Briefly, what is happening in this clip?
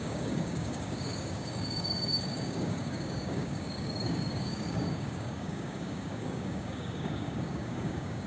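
Train crossing a steel truss bridge overhead: a steady rumble with thin, high wheel squeal coming and going, growing louder and shriller.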